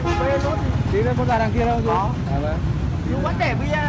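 People talking, with a laugh near the end, over a steady low background rumble.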